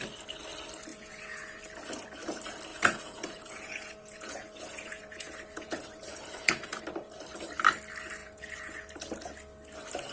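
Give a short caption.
Toy play-sink running: a small pump hums steadily while water trickles from its little tap. Plastic toy plates and cups clack and knock against each other and the sink now and then.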